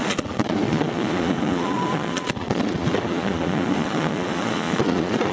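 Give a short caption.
Fireworks display: a dense, unbroken barrage of launches and bursting shells, many sharp bangs in quick succession.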